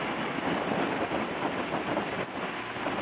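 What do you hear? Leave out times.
Broken skim ice rattling and scraping against a metal boat hull as the boat pushes through a channel of ice floes: a dense, continuous crackling rush that drops out briefly several times.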